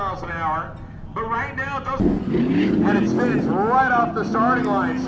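People talking, and from about halfway through a low engine hum that rises in pitch and then holds steady.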